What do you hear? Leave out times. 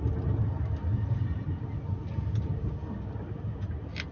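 Tram running along the track, heard from inside the car: a heavy low rumble of wheels on rails with scattered clicks and knocks.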